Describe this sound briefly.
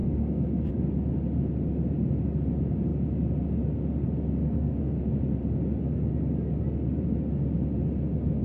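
Airbus A320 cabin noise in flight: a steady low rumble of the engines and rushing air, heard from inside the cabin.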